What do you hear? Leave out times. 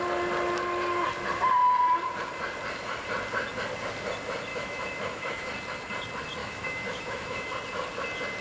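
Sound system of an O-scale Norfolk and Western steam locomotive model: rhythmic steam chuffing.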